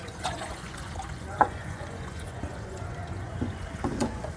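Water being poured from a plastic watering can into a steel tumbler, faint, with a few light clinks and knocks, the sharpest about one and a half seconds in.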